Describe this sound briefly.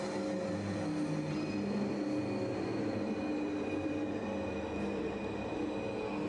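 Sound-art installation soundscape played over speakers.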